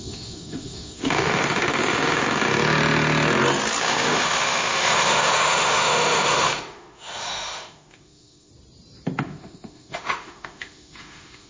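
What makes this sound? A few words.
power drill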